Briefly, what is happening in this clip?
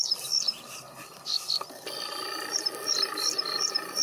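Graceful prinia singing.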